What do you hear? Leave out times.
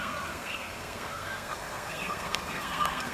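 Many birds calling, short honking calls repeating and overlapping throughout.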